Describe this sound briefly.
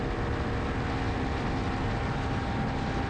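Motorboat engine running steadily at speed, a constant drone with the rush of water from its wake.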